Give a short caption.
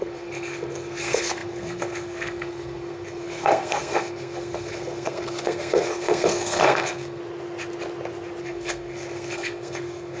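A cat rummaging in a small paper box for hidden treats: irregular rustling, crinkling and scraping as the box is pushed about on a wooden floor, with sharp knocks now and then. A steady faint hum runs underneath.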